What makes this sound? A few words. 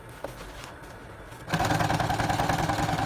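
sewing machine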